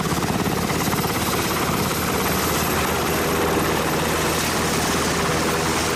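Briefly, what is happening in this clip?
Sikorsky Seahawk helicopter running on the ground: the high whine of its twin turboshaft engines.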